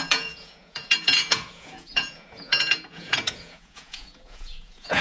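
Irregular metal clinks and clanks of a wrench working on a tractor's three-point hitch linkage and chains, each strike ringing briefly.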